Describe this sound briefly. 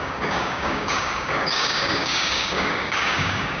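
Table tennis rally: the ball clicking off the bats and the table in quick, uneven alternation, each click ringing briefly in the hall.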